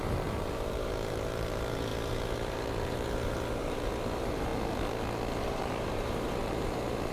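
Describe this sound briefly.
Several mini bike engines running steadily while riding, a continuous drone whose pitch drifts slowly up and down with the throttle.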